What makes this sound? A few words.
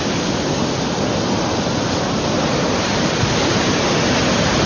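surf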